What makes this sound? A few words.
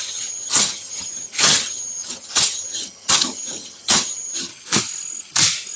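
wood chopping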